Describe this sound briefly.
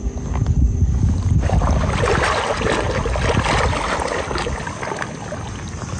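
Shallow water sloshing and splashing around a person wading in chest waders, with scattered knocks and clicks from handling gear.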